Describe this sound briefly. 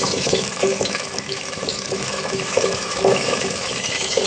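Wet, freshly washed Indian gooseberries sizzling in hot oil in a stainless-steel pressure cooker as they are stirred, a steady hiss with small knocks of the silicone spatula against the pot now and then.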